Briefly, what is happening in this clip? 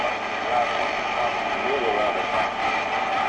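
CB radio receiver on the 11-metre band giving steady static hiss, with faint garbled distant voices and whistling heterodyne tones.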